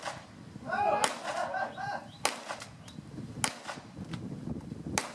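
Pistol shots fired at a steady pace, five sharp reports about one and a half seconds apart.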